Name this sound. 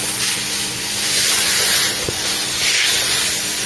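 room tone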